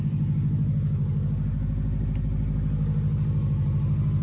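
Turbocharged Subaru Forester's flat-four boxer engine running steadily, a low even hum that swells slightly in the first second and then holds.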